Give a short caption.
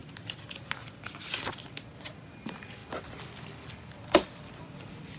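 Paper banknotes and clear plastic binder pockets rustling as bills are handled and tucked into a ring binder.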